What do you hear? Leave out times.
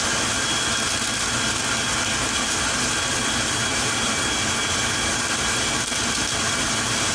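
Steady hum of kitchen equipment and ventilation with a few light handling clicks.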